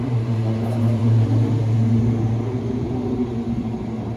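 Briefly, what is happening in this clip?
Appenzeller Bahnen Stadler Tina electric railcar passing slowly close by, giving a loud, steady low electric hum over the rumble of its wheels on the rails.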